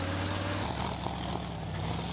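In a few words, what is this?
truck engine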